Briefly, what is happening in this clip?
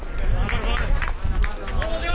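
Several young players' voices shouting high-pitched calls on the pitch as a goal goes in, with a few sharp knocks from the ball. A steady low rumble of wind on the microphone underneath.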